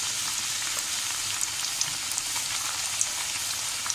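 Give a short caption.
Fuchka (puri) dough rounds deep-frying in hot refined oil in a kadai: a steady sizzle.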